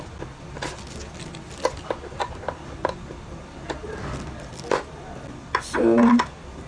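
Scattered sharp plastic clicks and taps as a black plastic mount is fitted onto the back of a ring light by hand, the loudest click about five seconds in.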